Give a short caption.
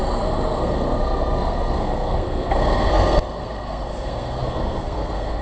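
Road traffic close by: car and bus engines running in a queue, a steady rumble with a few sharp clicks.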